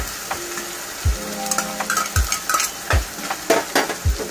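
Metal spatula stirring and scraping masala paste and chopped tomato frying in oil in a metal kadhai, with a light sizzle and irregular knocks of the spatula against the pan about once a second.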